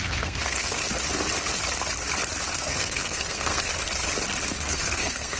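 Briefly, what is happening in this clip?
Water pouring steadily from a stacked-stone garden fountain and splashing onto the stones of a shallow pool, its sound shifting a few times.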